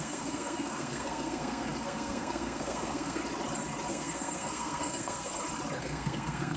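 Peugeot car engine idling steadily, with a faint steady whine above it. It is being run to circulate the coolant and bleed air out of the cooling and heater system.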